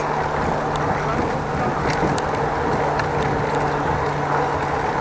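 Wind and road noise on the microphone of a cyclist's action camera while riding: a steady rushing with a low hum, and scattered faint ticks.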